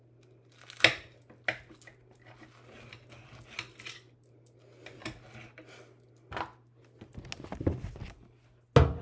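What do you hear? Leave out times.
Kitchen knife sawing through a sandwich of bread, spinach and sliced vegetables: a string of crisp scrapes, crunches and small clicks against the plate.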